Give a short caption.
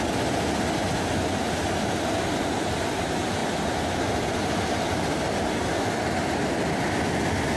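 A flood-swollen, muddy river rushing and churning in turbulent eddies: a loud, steady rush of water.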